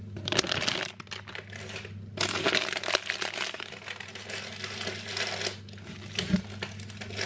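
Packaging crinkling and rustling as a packet is handled, in two bouts, the second and longer one about three seconds long, with a single knock near the end, over a steady low hum.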